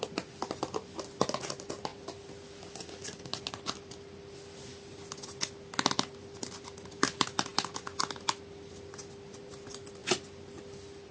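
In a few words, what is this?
slime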